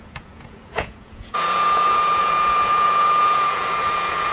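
A sharp knock about a second in as the MDF board is set onto the metal honeycomb bed. From about a second and a half on, a small motor or fan runs steadily with a high, even whine over a hiss.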